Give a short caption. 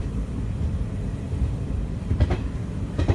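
Train rolling on rails: a steady low rumble.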